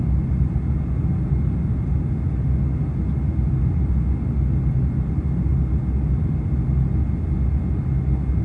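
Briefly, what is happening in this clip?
Boeing 747-400 cabin noise in flight, heard from a window seat over the wing: a steady low rumble of jet engines and airflow with a faint steady high tone above it.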